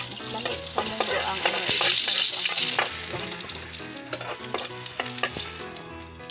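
Oil sizzling in a metal frying pan while a utensil stirs and scrapes against the pan, making scattered clicks. The sizzle swells loudest about two and a half seconds in, then settles back.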